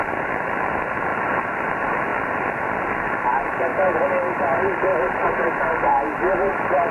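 Shortwave transceiver on the 11-metre band (27.670 MHz) receiving: steady band hiss through the radio's narrow voice passband with a constant whistle running through it. A faint voice comes through the noise from about three and a half seconds in.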